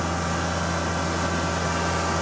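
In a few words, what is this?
combine harvester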